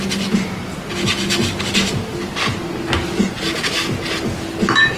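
A flat paintbrush stroking watercolour paint across paper in a series of faint, soft strokes. A brief clink with a short ring comes near the end.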